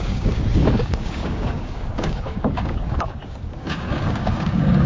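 Wind buffeting the microphone over a rushing of water and boat noise, with a few sharp knocks.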